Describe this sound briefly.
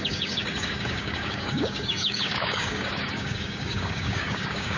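Outdoor pond-side ambience.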